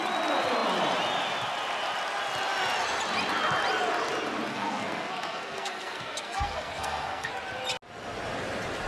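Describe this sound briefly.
Basketball game in an arena.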